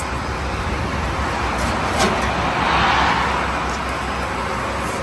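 Steady low machinery hum and hiss of a fabrication shop, with a faint tap about two seconds in and a brief swell of hiss a little after the middle.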